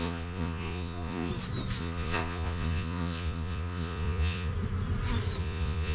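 A honeybee colony buzzing steadily around an open hive, with a single sharp click about two seconds in.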